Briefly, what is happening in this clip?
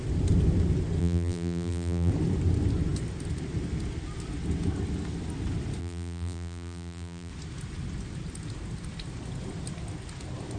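Thunder rumbling in a thunderstorm.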